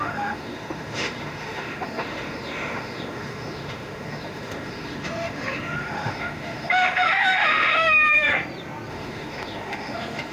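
A rooster crows once, loudly, about six and a half seconds in, a rough call of just under two seconds. Short high chirps repeat steadily behind it.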